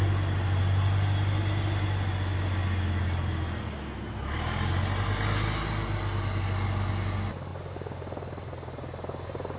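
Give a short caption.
Diesel engine of a USMC Amphibious Combat Vehicle, an eight-wheeled armoured vehicle, running as it drives over beach sand: a steady low drone with a faint high whine above it, which changes level and pitch abruptly several times.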